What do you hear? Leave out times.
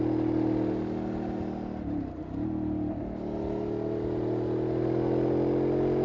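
Benelli Leoncino Trail 800's parallel-twin engine and exhaust under way, the pitch climbing as the bike accelerates and dropping sharply several times at upshifts.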